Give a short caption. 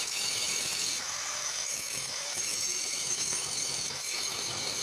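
Angle grinder grinding the rusted lower sheet steel of an old truck cab.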